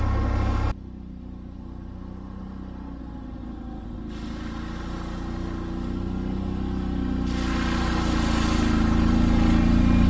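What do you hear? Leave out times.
Can-Am Outlander ATV engine running on a dirt trail.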